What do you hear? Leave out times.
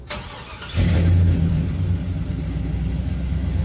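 A pickup's door shuts.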